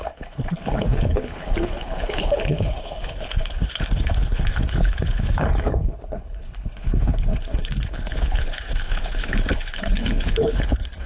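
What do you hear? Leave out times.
Underwater water noise heard through an action camera's housing, a low rumble with frequent small clicks and knocks as a speared fish is handled on the spear shaft and line, over a faint steady hum.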